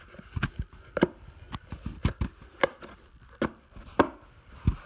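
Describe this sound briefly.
A cardboard box being handled.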